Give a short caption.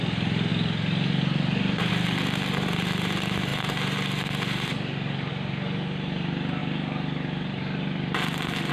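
Stick-welding arc with a 2.5 mm electrode crackling and spitting in several short spells as tack welds are struck and broken off, with a steady low hum underneath.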